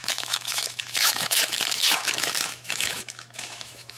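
A Topps Heritage baseball card pack being torn open close to the microphone: the wrapper crinkles and crackles for about three seconds, then dies down near the end.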